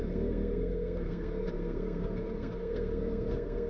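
KTM RC200's single-cylinder engine running at a steady pitch under way, with scattered knocks and clatter from the bike riding over a rough track.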